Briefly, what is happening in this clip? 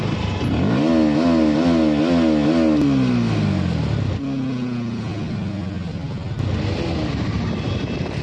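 Motorcycle engine running at low road speed in traffic.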